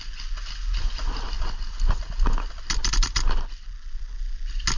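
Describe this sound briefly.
Rapid bursts of airsoft gunfire.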